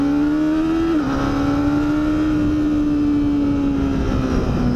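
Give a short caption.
Yamaha R6 sport bike's inline-four engine at track speed, heard from an onboard camera. Its note climbs and falls slowly with the throttle.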